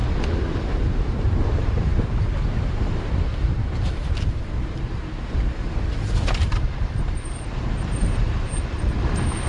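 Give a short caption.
4x4 vehicle driving slowly on a dirt trail: a steady low rumble of engine and tyres over dirt and gravel.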